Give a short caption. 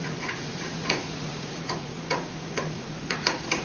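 Scattered light metallic clicks and taps of hand work at a motorcycle swing arm pivot, as a lock nut is fitted onto the pivot bolt.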